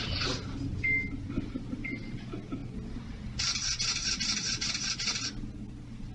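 Nail-art printing machine's built-in camera: two short beeps about a second apart, then a rattling burst of shutter sounds lasting about two seconds as it takes a run of five photos, over a steady low hum.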